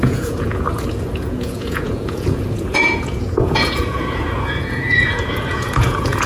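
Wooden spoon stirring chopped tomatoes in a stainless steel pot: faint wet squishing, with a few light knocks, the sharpest about two and a half seconds in and another near the end.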